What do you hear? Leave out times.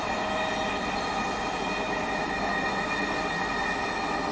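Dhaka Metro Rail train running at speed, heard from inside the carriage: a steady rush of wheel and running noise with a high whine held throughout.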